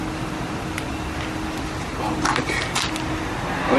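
Outdoor background: a steady low rumble with a faint steady hum, and a few light clicks about two and a half to three seconds in.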